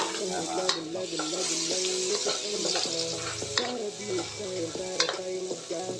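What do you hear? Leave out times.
Minced garlic sizzling as it sautés in hot rendered pork fat in a wok. A spatula stirs it, scraping and clicking against the pan now and then.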